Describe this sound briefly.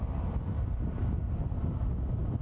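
Steady wind rush on a helmet-mounted camera's microphone as a motorcycle rides at road speed, with the bike's engine running underneath.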